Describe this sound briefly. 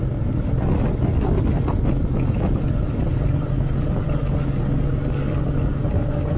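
Royal Enfield Meteor 350's single-cylinder engine running steadily at cruising speed, with wind and road noise on the rider's microphone.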